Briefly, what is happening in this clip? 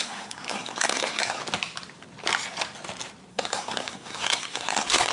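Paper packaging of a chawanmushi seasoning mix crinkling and rustling as hands reach into the bag and pull out a packet. A few separate rustles come first.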